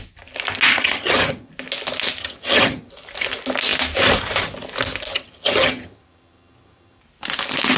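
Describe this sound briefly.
Hands squeezing and kneading a crunchy, bead-filled slime, giving dense crackling and crunching. It comes in three long stretches broken by two short silences.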